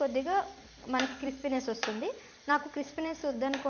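A metal spatula stirring and scraping in a kadai. It makes about five squeaky, rising scrapes with sharp clicks against the pan. A faint frying sizzle runs underneath.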